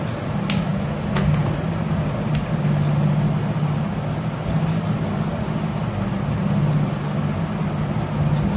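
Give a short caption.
A steady low mechanical hum, with a few light clicks and taps now and then.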